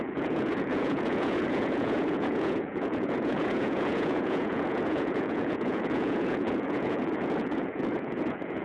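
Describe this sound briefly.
Steady rushing noise of a car driving along, with wind buffeting the microphone.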